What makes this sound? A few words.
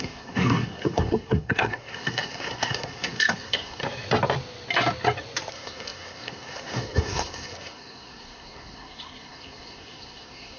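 knocks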